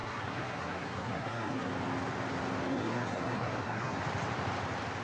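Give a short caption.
Steady noise of road traffic, cars and vans driving across a suspension bridge.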